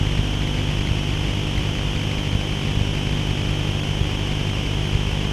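A steady low hum with a constant hiss over it, unchanging throughout.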